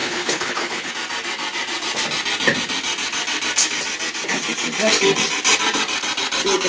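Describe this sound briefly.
Spirit box: a handheld radio scanner sweeping rapidly through stations, played through a small external speaker.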